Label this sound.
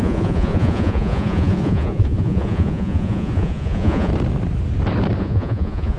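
wind noise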